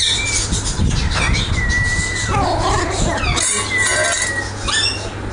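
Puppies playing rough, with scuffling and short puppy whines and yelps.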